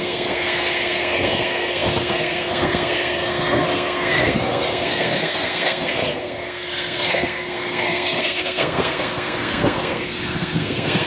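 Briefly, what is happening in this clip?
Gutter vacuum running with a steady motor whine, its corrugated hose sucking wet mud, grit and leaves out of a channel drain, with irregular crackles as debris goes up the hose.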